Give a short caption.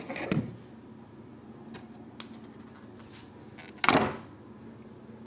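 A stiff molded resin casting handled and knocked against hard surfaces.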